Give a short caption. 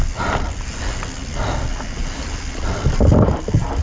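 Yeti SB150 full-suspension mountain bike descending a dirt singletrack: tyres running over dirt and roots.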